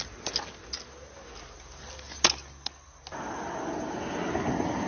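Several sharp clicks and knocks, then, about three seconds in, a steady rushing noise sets in suddenly and runs on.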